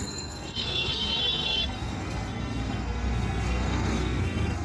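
Road traffic: a high tone sounds for about a second near the start, then the low rumble of a vehicle passing.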